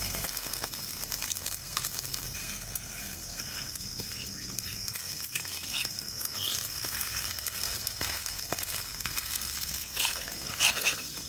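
Egg omelette frying in oil on a flat tawa over a wood-fired clay stove: a steady sizzle full of fine crackles, with a few louder spatula scrapes near the end as it is lifted off.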